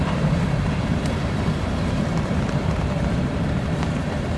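Tail end of a freight train rolling past and away: a steady low rumble of steel wheels on rail, with a few faint clicks.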